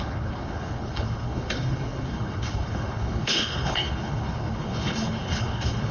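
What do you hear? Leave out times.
Workshop handling noise.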